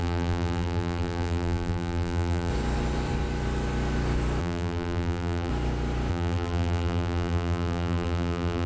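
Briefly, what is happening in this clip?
Briggs & Stratton 8 kW tri-fuel generator engine running on propane.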